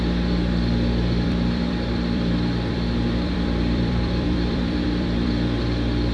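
Steady low hum of launch pad equipment with a faint even hiss, picked up by the pad microphone while the Falcon 9 vents vapour during propellant loading.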